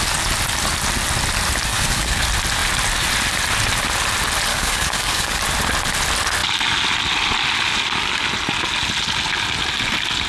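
Fresh-cut potato fries deep-frying in hot animal fat, a steady sizzle full of small sharp pops that changes in tone about six and a half seconds in.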